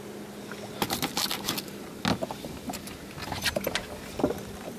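Fishing rod and tackle being handled aboard a boat: a quick run of sharp clicks and knocks about a second in, then a few lighter ones, over a steady low hum.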